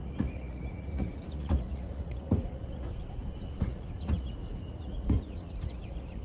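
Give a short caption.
A fork being jabbed into raw potatoes on a baking tray.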